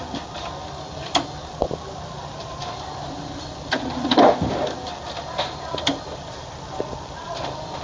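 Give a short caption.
HP LaserJet CP1025 colour laser printer's mechanism working in fits.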